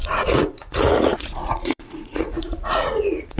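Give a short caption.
Close-miked eating sounds: chewing and slurping chewy jjolmyeon noodles out of spicy octopus hot pot.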